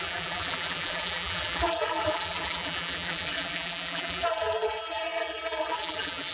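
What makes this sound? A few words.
train horn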